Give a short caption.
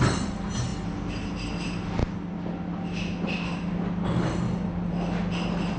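A steady low machine hum under a continuous rushing noise, with scattered light clinks and squeaks over it.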